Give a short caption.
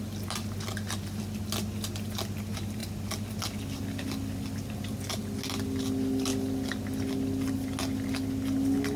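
Raccoons, a mother and her kits, chewing dry kibble: many sharp, irregular crunches and clicks, over a steady low hum.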